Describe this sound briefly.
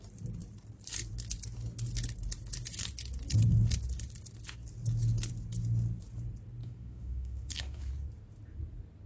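A foil lollipop wrapper being torn and crinkled open by hand.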